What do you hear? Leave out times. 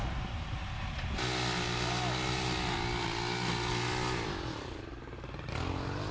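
Exmark zero-turn mower engine running steadily as the mower drives across the lawn and up a ramp onto a trailer.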